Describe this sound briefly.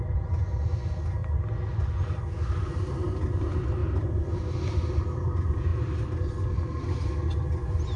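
Steady low motor rumble with a constant hum of several even tones above it, running without change.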